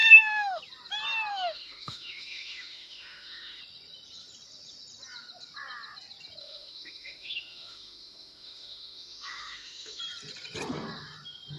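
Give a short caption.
Kittens meowing for their mother, a run of about fifteen high calls that rise and fall in pitch.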